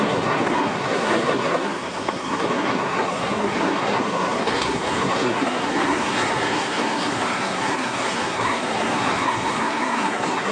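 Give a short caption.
Steam dragline at work: the drag cable runs over its sheaves and hauls the steel bucket on its chains through gravel.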